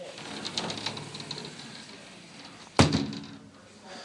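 Soft rustling and light clicking of clothes on hangers in a closet, then one sharp knock about three seconds in.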